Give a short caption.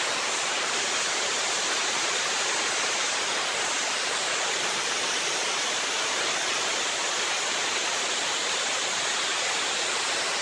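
Union Pacific Big Boy 4014 steam locomotive's cylinder cocks blowing steam in a loud, steady hiss.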